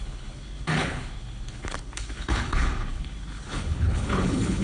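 A few sharp knocks and thuds of household handling at a refrigerator: one about a second in, then two in quick succession near the middle.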